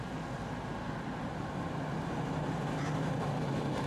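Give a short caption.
Tram running.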